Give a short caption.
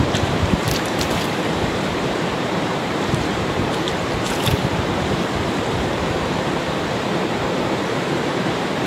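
Steady rushing of river water, with wind buffeting the microphone.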